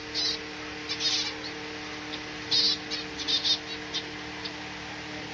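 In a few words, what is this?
finch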